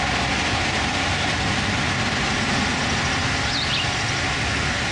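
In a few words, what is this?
outdoor ambience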